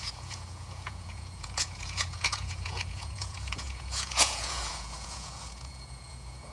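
Low steady rumble of film ambience with scattered soft clicks and creaks, the sharpest about four and a half seconds in.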